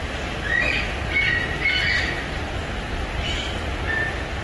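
Birds chirping: a run of short, high chirps from about a half to two seconds in, then a few more near the end, over low background rumble.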